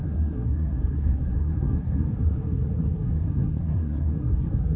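Steady low rumble of a semi truck's diesel engine idling, heard from inside the sleeper cab, with a few constant low tones and no change in pitch or speed.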